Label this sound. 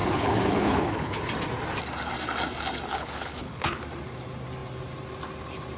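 garbage truck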